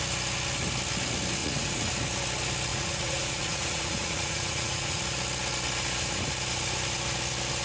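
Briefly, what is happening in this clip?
Fishing boat's engine running steadily at a constant speed while the boat cruises along the river.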